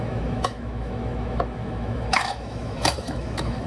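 A scattering of light clicks and clinks of a metal spoon and ceramic bowl being handled and set down on a glass stovetop, more of them in the second half.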